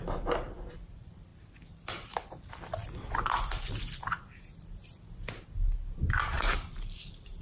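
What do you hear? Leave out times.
Soft modelling clay and glossy slime being handled close up: sticky crackling and tearing as the clay is pulled apart and pressed into the slime. It comes in several separate bursts.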